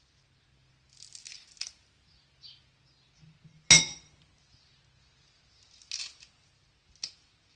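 A metal spoon dropped into an empty ceramic bowl: one sharp clink about four seconds in. Around it, brief crackling rustles of fresh parsley being torn by hand.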